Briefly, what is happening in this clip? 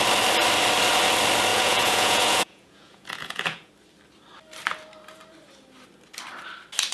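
A small electric motor runs steadily and loudly.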